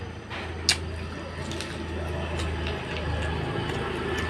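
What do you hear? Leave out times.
Close-miked wet chewing of rice and fatty pork curry, with sticky squishing from fingers mixing the rice and scattered small lip-smack clicks.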